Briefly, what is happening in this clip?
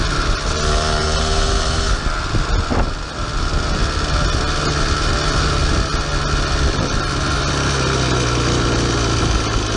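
50cc two-stroke pocket bike engine on a motorized bicycle running under way, its engine note shifting up and down with the throttle.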